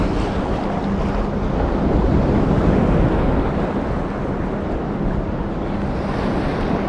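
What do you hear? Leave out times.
Choppy surf waves washing and breaking, with wind buffeting the microphone.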